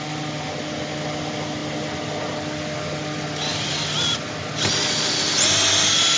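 Cordless drill running through a hole in a steel strap hinge into a wooden gate post. There is a short burst about three and a half seconds in, then a louder run of about two seconds whose whine steps up in pitch before it stops.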